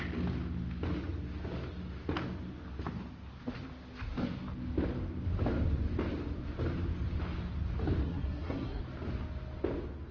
In einem Fussgängertunnel, der unter der Bundesstraße N17 verlaufend die beiden Ortsteile verbindet. Das Geräusch von Schritten im hallenden Gang des steinwandigen Tunnelgebäudes. Im Hintergrund ein Fahrzeug, das auf der oberen Straße den Tunnel überquert.
Inside a pedestrian tunnel under the N17 main street. The sound of steps reverbing in the brick wall tunnel building. In the distance a car crossing the street above.
Luxembourg, 7 August 2012, ~14:00